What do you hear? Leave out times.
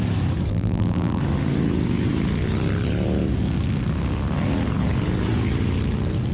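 A parade of large cruiser and touring motorcycles, trikes among them, riding past one after another, their engines running on without a break.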